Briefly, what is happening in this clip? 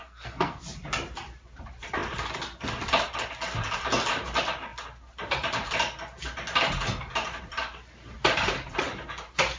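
Irregular knocks, creaks and rustles of a home-built wooden obstacle rig and its rope cargo net as a climber grips and moves through it.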